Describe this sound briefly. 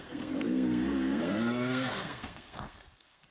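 KTM enduro dirt bike engine under load on a steep slope, revved up and down in repeated bursts and falling back to low revs between them.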